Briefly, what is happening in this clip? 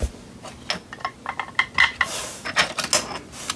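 Plastic clicks, taps and rattles as a 1:72 plastic model KrAZ 6322 truck and its tank-transporter trailer are handled on a wooden floor.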